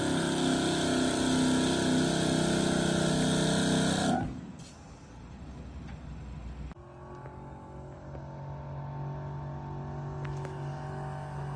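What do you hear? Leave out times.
Gas-engine street pickup truck pulling a weight-transfer sled.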